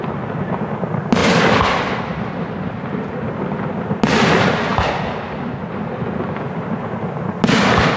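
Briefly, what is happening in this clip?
Aerial firework shells bursting in a regular series.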